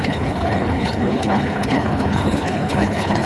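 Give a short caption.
Shantui crawler bulldozer working: its diesel engine runs steadily while the steel tracks squeal and clank, the high squeal coming and going several times.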